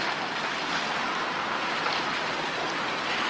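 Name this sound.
waves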